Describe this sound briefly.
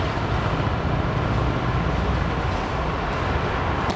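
Steady road and engine noise inside a moving car: a low rumble with hiss.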